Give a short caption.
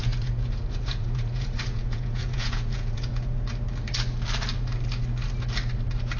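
Type C 46 mm mini 4x4x4 puzzle cube being turned rapidly by hand during a timed solve.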